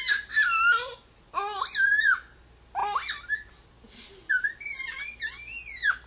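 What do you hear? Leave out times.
Baby squealing and babbling: a run of short, very high-pitched cries that swoop up and down in pitch, one after another with brief pauses.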